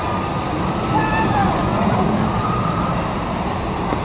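Outdoor theme-park background noise: a steady rumbling din with faint distant voices.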